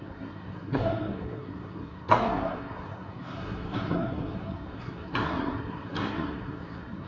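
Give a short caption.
A padel rally.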